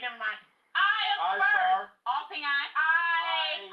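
People's voices calling out, in bursts with short breaks, ending in one long drawn-out call in the second half.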